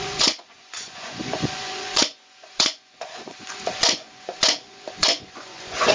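SOYI pneumatic brad nailer firing six times, driving brads into a fibreboard speaker cabinet panel: sharp cracks spaced about half a second to a second and a half apart.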